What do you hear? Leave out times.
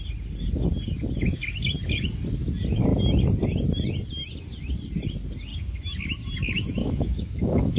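Outdoor ambience of insects keeping up a steady high trill, with birds chirping here and there.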